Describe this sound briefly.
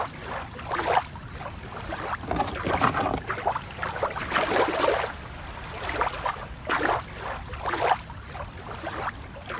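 Small waves lapping and splashing against a rocky shore in soft, irregular surges, over a steady low rumble of wind.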